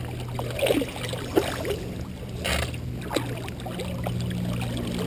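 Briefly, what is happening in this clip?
Double-bladed kayak paddle dipping into calm creek water.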